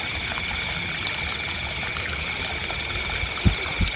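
Steady chorus of night insects, a high even buzzing, with two soft low thumps about three and a half seconds in.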